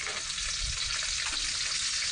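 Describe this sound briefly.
A metal ladle scooping fish soup out of an aluminium pot into a steel bowl. It knocks against the metal a few times.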